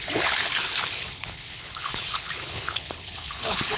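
Shallow muddy water sloshing and splashing as a person wades and reaches into it, with scattered drips and small sharp clicks.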